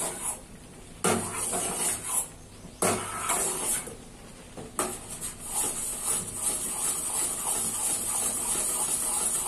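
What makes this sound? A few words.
stirring spoon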